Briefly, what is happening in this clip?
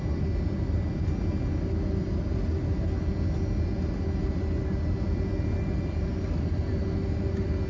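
Steady low rumble and hum inside the cabin of a Boeing 757-300 waiting at the gate, with a few faint clicks. No engine spool-up is heard.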